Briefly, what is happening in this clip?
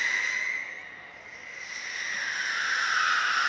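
Fireworks whistles: projectiles shooting up in a fan with two long, shrill whistles.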